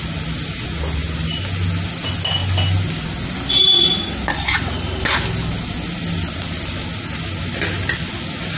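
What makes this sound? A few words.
frying onion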